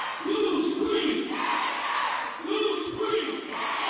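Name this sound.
chanting group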